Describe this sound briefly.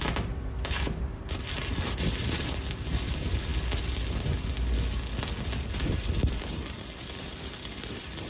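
Stick (SMAW) welding with a 7018 rod, run vertical-up as a stringer bead on a 1-inch plate.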